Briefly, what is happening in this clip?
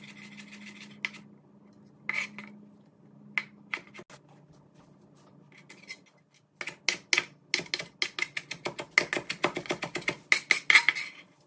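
Chef's knife chopping vegetables on a plastic cutting board.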